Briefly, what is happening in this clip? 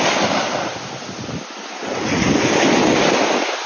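Small Gulf of Mexico waves breaking and washing up a sandy shore.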